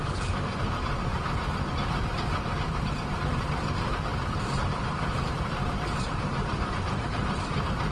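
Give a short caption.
Bowling alley pinsetter machine running steadily with a low mechanical drone.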